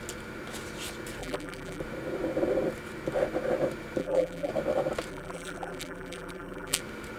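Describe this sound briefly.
A loose-leaf paper sheet being handled and shifted by hand.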